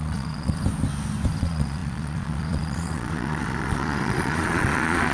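A road vehicle approaching, its tyre and engine noise growing steadily louder through the second half, over a low steady hum and low thumps from wind on the microphone.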